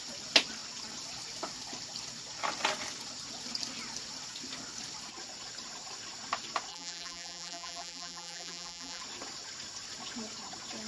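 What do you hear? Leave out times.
Wood fire crackling under a wok in an open brick stove: a faint steady hiss with scattered sharp pops and clicks.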